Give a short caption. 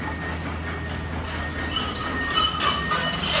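Tracked excavator working: its diesel engine runs as a steady low hum.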